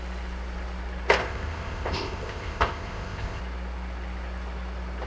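A microwave oven running with a steady electrical hum while plastic Nerf blasters overheat and burn inside it. A few sharp pops or cracks break through the hum, the loudest about a second in and near the end.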